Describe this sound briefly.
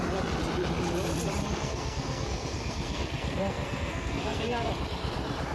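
8 HP diesel pump-set engine running steadily in the distance, an even low pulsing under a haze of noise, while it pumps water into the field.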